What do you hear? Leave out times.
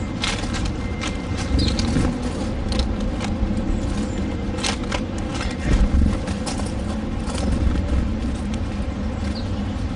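Sparrows pecking and cracking sunflower seeds in a shallow dish: scattered sharp clicks and taps, with a few faint high bird chips.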